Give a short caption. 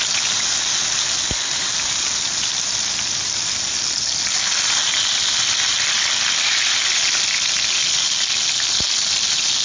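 Bacon frying in a cast iron skillet, spitting with many sharp pops. After a short quieter stretch, whole tomatoes fry in the hot bacon fat with a steady sizzle that gets louder in steps.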